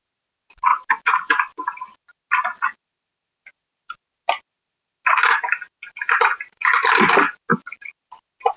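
Small plastic makeup containers being handled close to the microphone: short bursts of clicking and clattering, loudest between about five and seven and a half seconds in.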